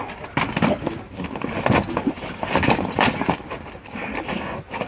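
Two dogs biting and tugging at a fox: irregular scuffling, rustling and snapping noises, with the sharpest knock about three seconds in.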